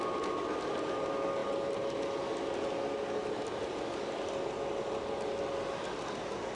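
LGB garden-scale model train coaches rolling past on the track: a steady rolling whir with a thin steady whine, fading slightly as the train moves on, with faint scattered ticks from the wheels.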